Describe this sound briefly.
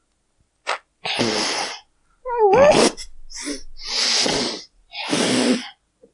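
Heavy, forceful breaths puffed out through the nose and a mouth crammed full of marshmallows.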